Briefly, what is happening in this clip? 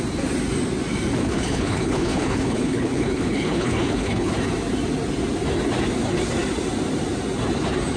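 Bombardier R62A subway train pulling out of an underground station.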